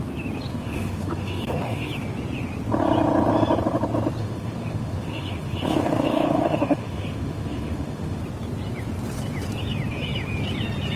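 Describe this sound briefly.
Backyard hens vocalising faintly as they forage, against a continual scatter of short high chirps.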